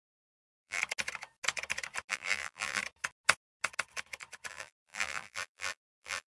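Computer keyboard typing: a run of quick, irregular key clicks that starts about half a second in and stops shortly before the end.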